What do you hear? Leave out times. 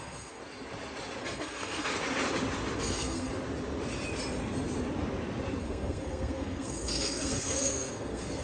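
BNSF intermodal freight train's cars rolling past close by: steel wheels rumbling and clacking on the rails.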